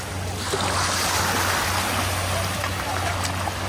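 Beach ambience: wind on the microphone and surf from a calm sea, under a steady low hum that drops out briefly a few times.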